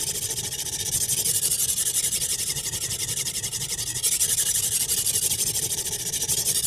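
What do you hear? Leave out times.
Sharpening stone on the guide rod of a Sytools Beast sharpening system rubbing along the edge of a clamped steel chef's knife in continuous strokes, a high, raspy scraping.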